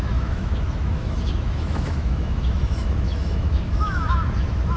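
Crows cawing in short repeated calls, mostly in pairs, starting about four seconds in, over a steady low outdoor rumble.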